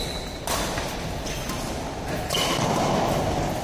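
Badminton rackets striking a shuttlecock in a doubles rally: several sharp hits a second or more apart, echoing around the hall, with short high squeaks of shoes on the court mat.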